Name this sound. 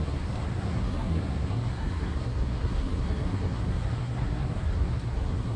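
car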